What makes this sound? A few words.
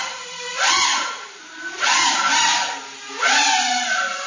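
drone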